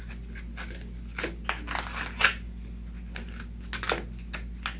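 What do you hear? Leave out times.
Glossy paper pages of a picture book rustling and crackling softly as a hand turns them, in a few short scattered bursts.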